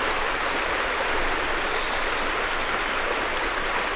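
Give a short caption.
Shallow stream water running steadily over a gravel riffle, an even rushing hiss.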